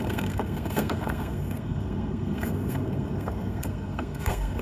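Small plastic clicks and taps as an aftermarket tail light housing is handled and pressed onto the car body, with one sharp, louder click about four and a half seconds in, over a low steady background hum.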